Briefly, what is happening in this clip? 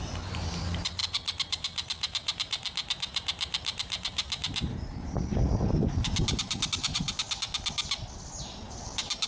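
Oriental dollarbird (tengkek buto) giving its fast chattering 'kek-kek-kek' call.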